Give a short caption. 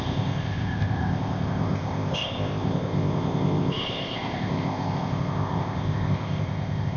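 Steady road traffic noise from cars and motorcycles passing on a busy city street, a continuous low rumble that holds without a break.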